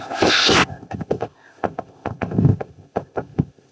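Handling noise from a giant plush teddy bear being moved right by the microphone. A loud fabric rustle comes at the start, followed by a run of soft knocks and bumps.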